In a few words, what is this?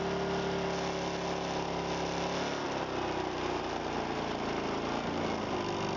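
generator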